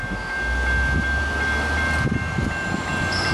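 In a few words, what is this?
train horn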